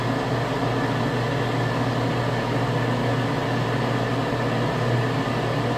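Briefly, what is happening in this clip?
Steady low hum with an even hiss, as of a fan or appliance running in a small room, with no change from start to end.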